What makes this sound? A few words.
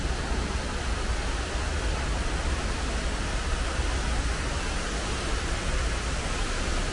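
pigeon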